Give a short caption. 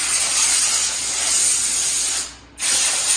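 Compressed air hissing steadily from a handheld air gun at a powder-coating booth.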